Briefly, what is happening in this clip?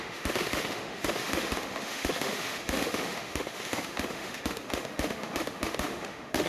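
Aerial fireworks display: a dense, unbroken barrage of bangs and crackles from bursting shells.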